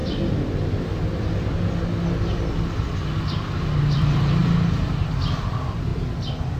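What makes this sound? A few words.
traffic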